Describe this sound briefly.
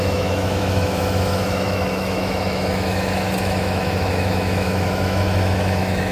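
Diesel engine of a Bobcat T190 compact track loader running steadily under load while it holds a large log up on its pallet forks, swelling in level a couple of times.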